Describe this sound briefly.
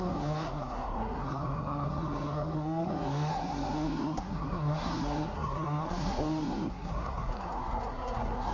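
Drift car engine revving up and falling back again and again through a drift run, with tyre noise from the sliding tyres.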